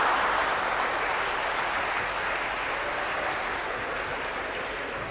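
A large audience applauding and laughing, the applause slowly fading away.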